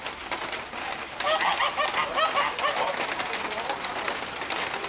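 A group of white domestic waterfowl calling: a dense burst of many short, quick calls from about one and a half seconds in until about three seconds, then only a few scattered calls.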